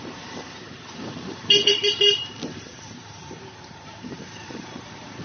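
A vehicle horn beeps four quick times about two seconds in, over the steady low road and engine noise of riding along a busy village road.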